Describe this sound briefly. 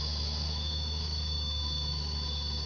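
Steady, high-pitched chorus of forest insects, with a low, steady rumble underneath.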